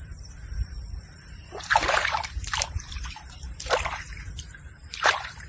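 Hands splashing and sloshing in shallow muddy rice-paddy water while groping for freshwater crabs: a few short splashes, the longest about one and a half seconds in.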